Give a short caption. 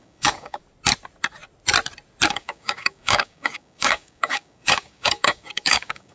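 A pair of shed whitetail deer antlers rattled together.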